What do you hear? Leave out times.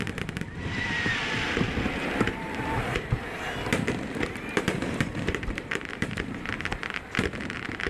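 Fireworks bursting in rapid succession: a dense, irregular stream of bangs and crackles, with a few louder bangs standing out.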